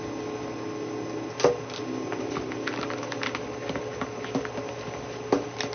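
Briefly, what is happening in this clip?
Irregular clicks and snaps of rubber bands being stretched and wound around a scrunched cotton t-shirt, with soft handling of the fabric, over a faint steady hum.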